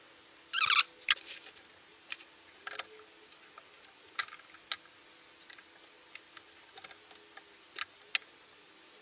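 Metal equipment chassis being handled on a workbench: scattered sharp clicks and taps, with a short rattling cluster about half a second in, over a faint steady hum.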